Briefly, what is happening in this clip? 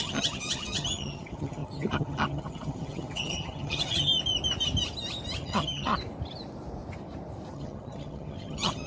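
A white Pekin duck quacking on and off, with high bird chirps in between.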